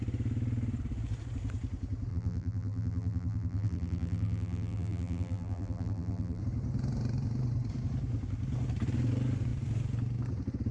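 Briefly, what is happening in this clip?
A vehicle's engine running on the move, its pitch rising and falling again and again with the revs, over a steady low rumble.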